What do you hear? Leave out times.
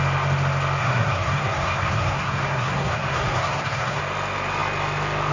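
Corded Black & Decker 3.2 A variable-speed jigsaw switched on and sawing through aluminum angle stock: a steady motor hum under the dense rasp of the blade in the metal.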